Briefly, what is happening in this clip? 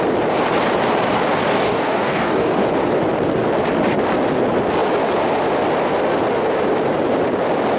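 Rough sea surf breaking and washing up a sandy beach in strong wind, a continuous roar of water that swells and eases as the waves come in, with wind blowing on the microphone.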